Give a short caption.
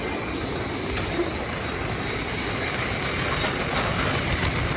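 Loaded freight wagons of a long goods train rolling past, a steady rumble of steel wheels on the rails with occasional clacks late on.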